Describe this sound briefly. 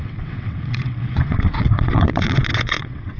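Wind buffeting the microphone over choppy water sloshing around a pedal kayak, a steady low rumble.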